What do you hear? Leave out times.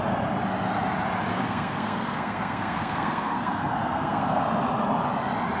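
Boeing 737-300's CFM56-3 turbofan engines at takeoff power as the airliner rolls down the runway and lifts off: a broad jet roar with a swirling, wavering quality.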